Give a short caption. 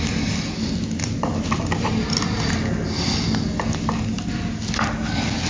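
Small metallic clicks, ticks and rubbing as stranded copper wire ends are wound around a steel screwdriver shaft to form terminal rings.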